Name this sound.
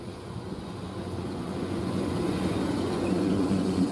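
freight train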